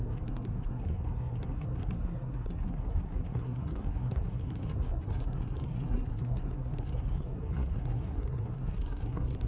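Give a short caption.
Steady road and engine noise of a car driving at speed, heard from inside the car, with a constant low hum and scattered faint ticks.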